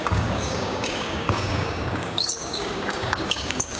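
Table tennis rally: sharp clicks of the ball striking the bats and the table, one after another, echoing in a large sports hall, with short high squeaks of shoes on the floor.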